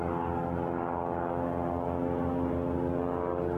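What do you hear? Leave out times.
Aircraft flying overhead, a steady engine drone with a rhythmic low throb.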